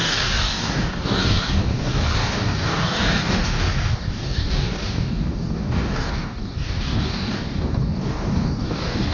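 Wind rushing over the microphone of a camera carried down a ski slope at speed, with the hiss of skis carving on groomed snow swelling and fading about once a second as the skier turns.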